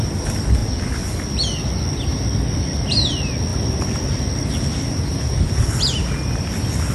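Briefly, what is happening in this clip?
Outdoor ambience: a steady high-pitched insect drone, with short downward-sliding bird chirps a few times, over a low background rumble.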